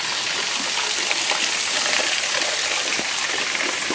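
Water of a small rocky creek trickling and splashing over stones below a waterfall: a steady hiss, a little louder in the middle.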